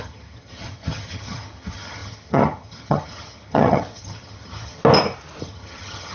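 Small glass dessert bowls set down and shifted on a stone countertop: about half a dozen sharp clinks and knocks with soft handling noise between them. The sharpest comes about four and a half seconds in and has a brief glassy ring.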